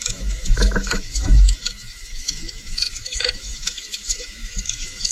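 Underwater reef crackle: scattered, irregular sharp clicks typical of snapping shrimp on a coral reef. A muffled low rumble with a few knocks comes about a half to one and a half seconds in.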